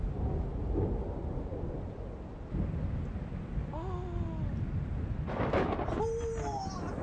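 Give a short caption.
Thunder over steady rain.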